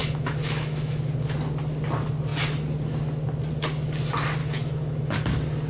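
Trading-card packs and cards being handled: scattered soft crinkles and taps, with a sharper tap near the end, over a steady low electrical hum.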